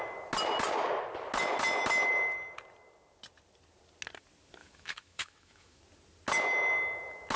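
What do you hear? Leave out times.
Walther PPS M1 9mm pistol fired in several strings of quick shots. The bullets strike steel plate targets, which clang and ring briefly after each string.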